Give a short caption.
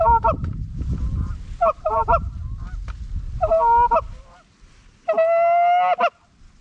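Geese honking.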